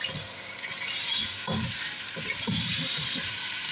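Raw chicken pieces sizzling in hot oil as they are sautéed, stirred with a wooden spatula in a nonstick pot. Short scrapes and knocks of the spatula against the pot break through the sizzle, the clearest about one and a half seconds in and again about a second later.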